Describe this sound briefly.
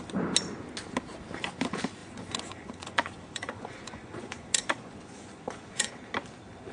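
Irregular sharp clicks and clacks of tie-down strap hardware being worked as the straps are fastened, some in quick runs of several clicks.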